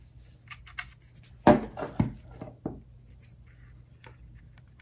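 Small clicks and taps of a metal tool and parts being worked into a Kyosho Raider's plastic gearbox, with a louder knock and rattle a little under two seconds in, followed by a few more knocks.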